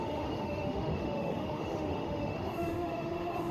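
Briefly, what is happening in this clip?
Metro SubwayLink train running at speed, heard from inside the passenger car: a continuous rumble of wheels on the rails with a thin, high, steady whine over it.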